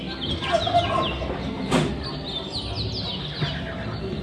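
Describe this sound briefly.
Birds calling: a steady, dense chatter of high chirps, with about six short, louder and lower calls scattered through.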